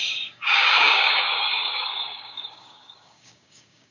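A man breathing out hard and slowly under the effort of a seated leg-lift hold: a hissing exhale that ends about half a second in, then a longer one that fades away over the next two and a half seconds.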